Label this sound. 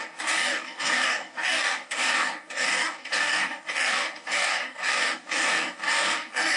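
rope twister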